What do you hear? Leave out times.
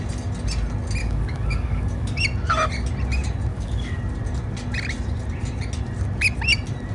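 Rainbow lorikeets giving short, scattered chirps and screeches while feeding.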